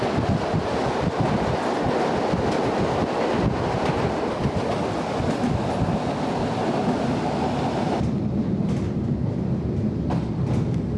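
EN57 electric multiple unit running, a steady rush of wheel-on-rail noise and wind with scattered knocks. About seven and a half seconds in, the higher hiss drops away suddenly, leaving a lower rumble and a few sharp knocks as the train draws into the station.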